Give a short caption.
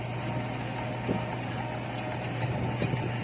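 Steady low drone of a ship's engine, mixed with wind on the microphone and the rush of rough sea water.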